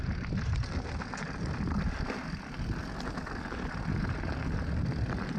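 Mountain bike riding over a rough trail: wind buffets the microphone with a low rumble, and the bike rattles and knocks over the bumps.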